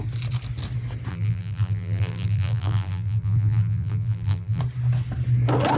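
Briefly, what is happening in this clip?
Domestic sewing machine stitching a zipper onto a quilted fabric panel, in two steady runs.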